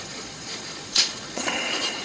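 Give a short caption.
Plastic back cover of a SKY 7.0Q smartphone being pried off with a small flat screwdriver: a faint click.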